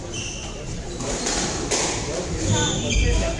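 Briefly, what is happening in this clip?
Squash rallies in a reverberant court: the ball struck sharply by rackets and thudding off the walls and glass, again and again, with athletic shoes squeaking on the wooden floor.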